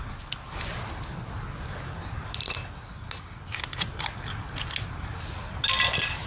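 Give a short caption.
Someone eating: scattered short crunching and chewing sounds with clicks of tableware.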